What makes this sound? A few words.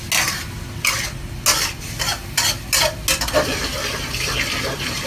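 stirring utensil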